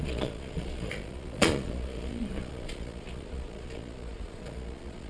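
A dry-erase marker being handled at a whiteboard: a clatter as it is taken from the board's marker tray, one sharp click a little under two seconds in, then faint light ticks as the marker draws on the board.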